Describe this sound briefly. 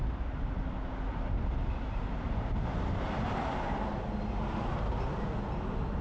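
Street traffic: cars driving along the road, with a steady low rumble.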